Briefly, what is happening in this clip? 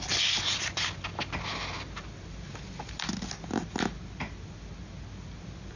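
A picture-book page being turned by hand.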